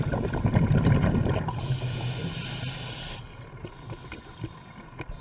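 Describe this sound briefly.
Scuba diver breathing through a regulator underwater.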